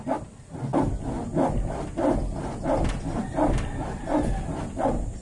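A steady rhythm of short rasping strokes, about three every two seconds, from hand work on the roof.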